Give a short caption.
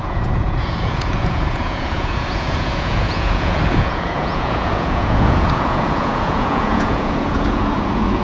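Road traffic noise: vehicles passing on a road, a continuous low rumble and tyre hiss with no single event standing out.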